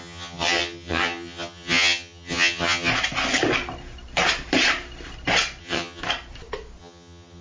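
Metal spoon stirring chopped hard-boiled eggs in a mixing bowl, scraping and clinking against the bowl in uneven strokes. The strokes stop about a second before the end.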